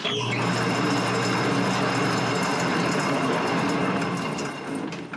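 Old yarn-doubling machine at a wool mill starting up with a brief rising whine and then running steadily, its rollers and spindles twisting two yarns together into a doubled yarn and winding it onto bobbins; it stops just before the end.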